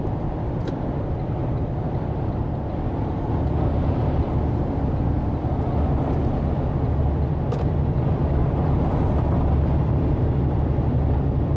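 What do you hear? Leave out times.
Inside a semi-truck's cab at highway speed: the diesel engine drones steadily under road and wind noise.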